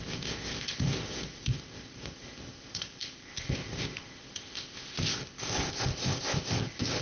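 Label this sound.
ink brayer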